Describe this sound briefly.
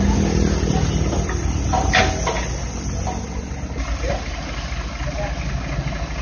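Diesel engine of a Caterpillar 313D tracked excavator running under load as the machine drives up onto a truck's tilted steel flatbed.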